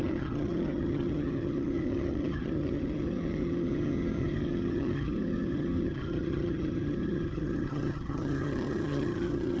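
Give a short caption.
Dirt bike engine running as it is ridden over rocky singletrack, its pitch rising and falling with the throttle.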